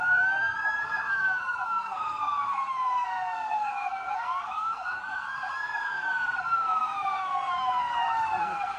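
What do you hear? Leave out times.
Emergency-vehicle siren wailing.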